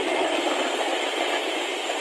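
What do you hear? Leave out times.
LHB passenger coaches of an express train rolling past at speed: a steady rush of wheels on rail with quick, dense clatter over the rail joints.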